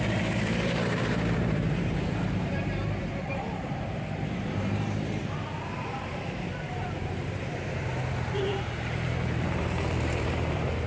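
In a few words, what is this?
car engine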